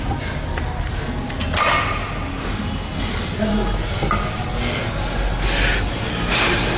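Metal gym weights clanking: a few scattered sharp metallic knocks, the loudest about one and a half seconds in.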